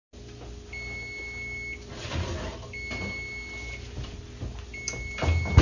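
Kitchen oven timer beeping: three long, even beeps of about a second each, two seconds apart, the signal that the bake time is up. The beeps sound over a steady low hum, with a knock near the end.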